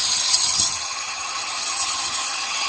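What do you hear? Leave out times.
Angle grinder cutting into the ATV plow's steel winch cable, which has worn through from running back and forth.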